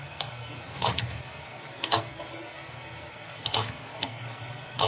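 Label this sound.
computer mouse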